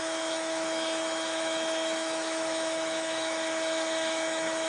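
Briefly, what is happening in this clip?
Router motor on a home-built CNC machine running steadily, its small straight bit cutting a slot through thin plywood: a constant high whine over the hiss of the cut.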